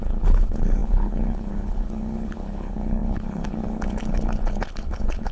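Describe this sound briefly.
Close-miked cat lapping water from a glass.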